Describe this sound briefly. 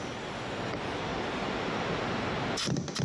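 Scattered light metal clicks and taps.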